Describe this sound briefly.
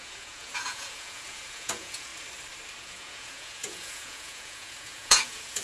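Cabbage frying in oil in a stainless steel pan, a steady sizzle.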